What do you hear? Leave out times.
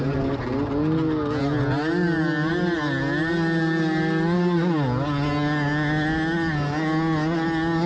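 Small two-stroke racing moped engine running hard, its pitch rising and falling as the throttle is worked through the turns and bumps of a dirt track.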